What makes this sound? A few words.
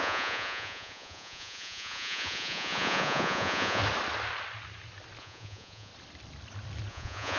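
sea waves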